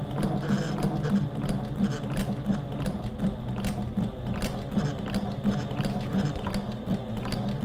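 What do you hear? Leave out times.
Sailrite Fabricator industrial walking-foot sewing machine stitching slowly through a thick stack of material.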